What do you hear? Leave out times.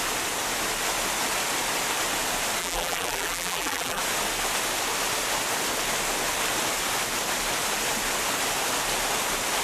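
Small waterfall: a steady, even rush of falling water that does not change.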